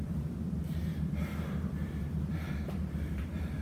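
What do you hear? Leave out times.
A man breathing hard from exertion during dips and chin-ups, with repeated sharp gasps and exhales, over a steady low hum.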